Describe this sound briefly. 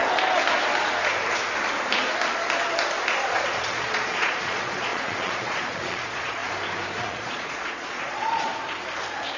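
Church audience applauding. The applause starts loudest just as the a cappella singers' last held note ends.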